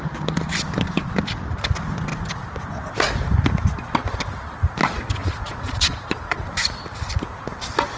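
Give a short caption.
Tennis ball struck by a racket in a rally.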